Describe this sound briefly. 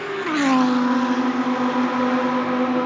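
Audi R8 LMS GT3 Evo II's 5.2-litre V10 racing car flying by at full throttle.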